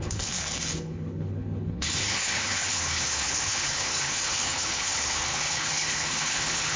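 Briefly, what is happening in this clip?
Wire-feed (MIG) welder laying weld on a steel fender patch panel.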